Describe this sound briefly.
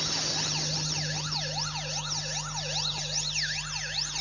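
A miniature sound-system speaker stack plays a loud test sound for a decibel-meter reading.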